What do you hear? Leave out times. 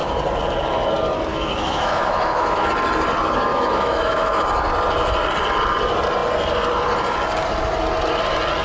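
Garden-scale model train running along its outdoor track: a steady whine with the rumble of wheels on rail.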